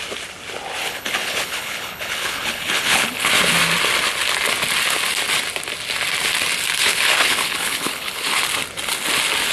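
Plastic bubble wrap crinkling and crackling as it is handled and pulled off a baitcasting reel, a steady run of small sharp crackles.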